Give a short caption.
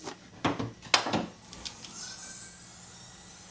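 A few sharp knocks and clicks.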